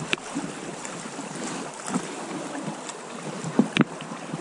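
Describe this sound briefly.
Shallow river current running over a riffle around an inflatable PVC boat, a steady rushing wash.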